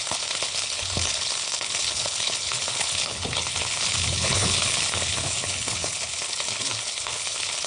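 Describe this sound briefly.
Roe deer leg searing in hot olive oil in an enamelled cast-iron pan.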